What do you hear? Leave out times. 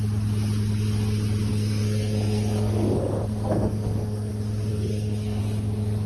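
Boat motors running steadily across abrupt edits. First comes a motor with the rush of water.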